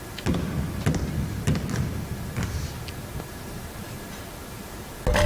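A basketball bounced three times on a hardwood court, about half a second apart, as a free-throw shooter dribbles at the line. Near the end comes a louder, heavier knock as the shot strikes the hoop, a shot that goes in.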